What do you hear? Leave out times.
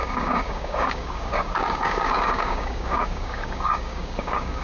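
Cheddar Jalapeño Cheetos being chewed with the mouth close to the microphone: soft, irregular crunches and crackles. The foil snack bag crinkles as a hand reaches into it.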